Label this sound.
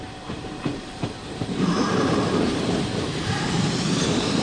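train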